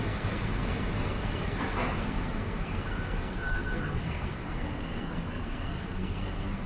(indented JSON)
{
  "title": "106台灣台北市大安區 - Wenshan Line (Taipei Metro)",
  "date": "2013-10-28 15:46:00",
  "description": "from Technology Building Station to Zhongxiao Fuxing station, Binaural recordings, Sony PCM D50 + Soundman OKM II",
  "latitude": "25.03",
  "longitude": "121.54",
  "altitude": "23",
  "timezone": "Asia/Taipei"
}